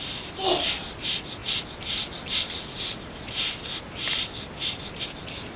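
Flat paintbrush scrubbing across watercolor paper in short, scratchy back-and-forth strokes, about two to three a second, laying down a wet swatch of paint.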